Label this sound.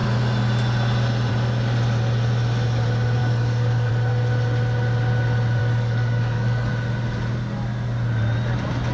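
bulldozer engine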